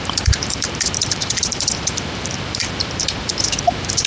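Typing on a computer keyboard: a quick, irregular run of faint keystroke clicks.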